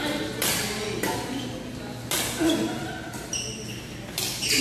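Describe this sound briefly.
Badminton rackets striking a shuttlecock during doubles rallies: sharp hits at irregular intervals, echoing in a large sports hall, with voices around.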